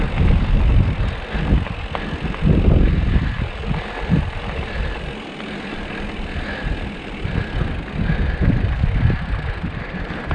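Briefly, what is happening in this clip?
Mountain bike rolling fast down a loose gravel road, with steady tyre crunch and rattle and an uneven low rumble of wind on the camera microphone.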